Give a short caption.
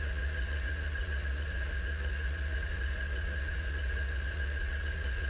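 Radical sports-racing car's engine idling steadily in neutral, heard from the cockpit, a deep even rumble with a steady high-pitched whine over it that does not change.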